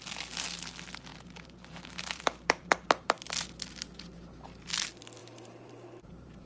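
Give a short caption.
Crisp crust of freshly baked baguettes crackling and crunching as hands squeeze and break them open.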